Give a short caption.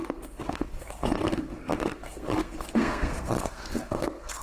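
Chunks of ice bitten and chewed, picked up close by a clip-on microphone.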